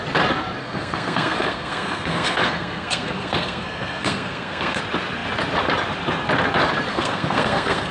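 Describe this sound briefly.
Railway passenger coaches rolling past: a steady rumble from the wheels on the track, broken by sharp, irregular clicks and clacks.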